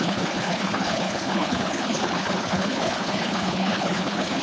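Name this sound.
flowing water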